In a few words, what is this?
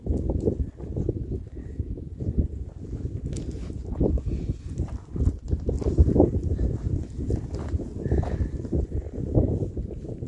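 digging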